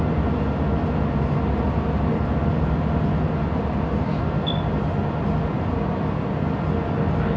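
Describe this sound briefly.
Ship's diesel machinery running with a steady drone that holds several constant low tones, unchanging throughout.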